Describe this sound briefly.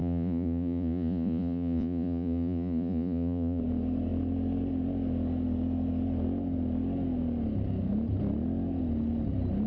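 Can-Am Renegade 1000 quad's V-twin engine running under way on a dirt track.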